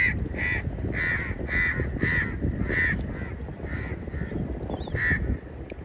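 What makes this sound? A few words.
crow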